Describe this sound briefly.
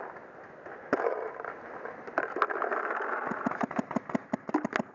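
Paintball marker firing short bursts of two to four shots.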